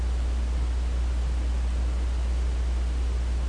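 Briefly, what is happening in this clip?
Steady hiss of recording noise with a strong, constant low electrical hum underneath; nothing else happens.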